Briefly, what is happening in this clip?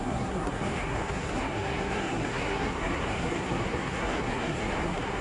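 Moscow Metro Ezh3 subway car running between stations, heard from inside the car.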